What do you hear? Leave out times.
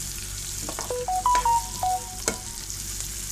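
Onions, green chillies, garlic and ginger sizzling in hot oil in a metal frying pan while a spatula stirs them, with sharp scraping clicks of the spatula against the pan.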